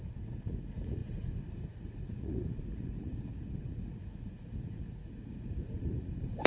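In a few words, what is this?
golf club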